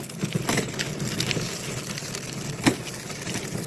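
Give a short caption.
Hard plastic wheels of a children's pull wagon rolling over rough asphalt.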